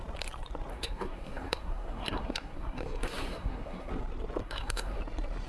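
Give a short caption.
Close-miked eating of chocolate-glazed mousse cake: chewing with many sharp, wet mouth clicks and smacks, over a steady low hum.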